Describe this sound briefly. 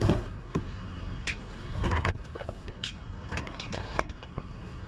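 Scattered metal knocks and clanks as small electric motors are handled and set down, over a steady low rumble.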